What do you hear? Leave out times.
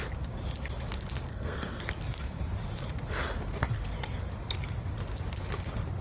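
A dog chewing and worrying a plush toy: irregular soft rustles, mouthing and clicks.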